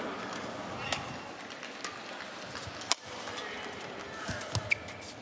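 Badminton rally: sharp racket strikes on the shuttlecock about once a second, the loudest about halfway through, with a few short shoe squeaks on the court near the end over a low hum from the arena crowd.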